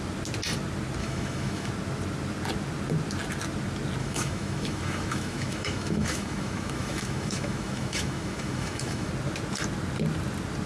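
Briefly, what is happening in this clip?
Clear slime loaded with crushed eyeshadow powder being folded, pressed and stretched by hand: irregular sticky clicks and small pops.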